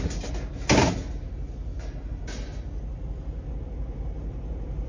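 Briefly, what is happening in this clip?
Metal access plate under a truck's sleeper bunk being handled.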